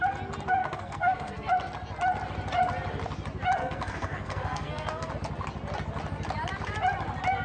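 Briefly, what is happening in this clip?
Several horses' hooves clip-clopping at a walk on stone paving, over a crowd's chatter.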